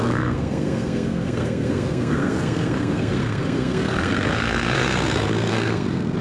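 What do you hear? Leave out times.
Enduro motorcycle engine running continuously under way, its pitch rising and falling with the throttle.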